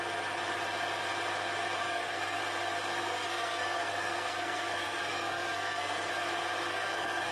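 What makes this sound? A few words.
metal lathe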